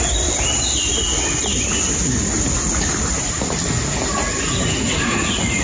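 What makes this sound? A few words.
insects and birds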